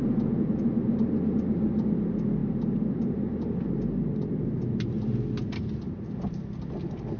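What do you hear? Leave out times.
2017 VW Alltrack's turbocharged four-cylinder engine running through an AWE Touring cat-back exhaust on the road.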